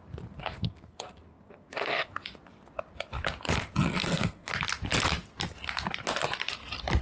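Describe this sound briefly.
A plastic packet being torn open and crinkled by hand, in repeated bursts of rustling with short pauses.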